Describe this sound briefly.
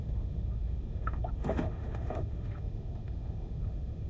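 Steady low rumble of wind and sea water around a small fishing boat.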